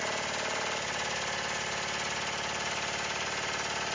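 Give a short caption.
Restored circa-1896 model steam engine with its new crankshaft running flat out in a high-speed "warp speed" test: a loud, steady, fast mechanical running sound with hiss over it.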